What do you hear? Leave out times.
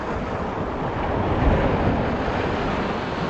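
Ocean surf.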